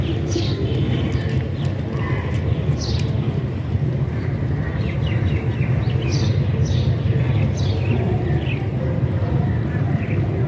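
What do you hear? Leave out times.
Birds chirping: short, high, downward-sweeping calls scattered throughout, over a steady low background rumble.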